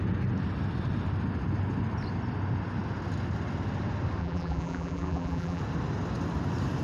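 Steady, even noise of road traffic on a highway.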